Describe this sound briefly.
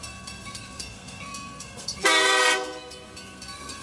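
Union Pacific diesel freight locomotive's horn sounding six blasts, short and long, for the grade crossing.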